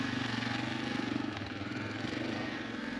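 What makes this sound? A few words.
motorcycle engine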